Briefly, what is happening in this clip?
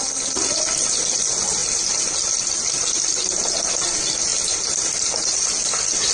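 Peeled shallots frying in hot oil with fennel and cumin seeds: a steady sizzle with fine crackling.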